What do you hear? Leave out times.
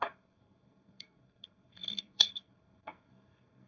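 Scissors snipping through black lining fabric, cutting out a corner notch of a bag lining: a handful of short, separate snips.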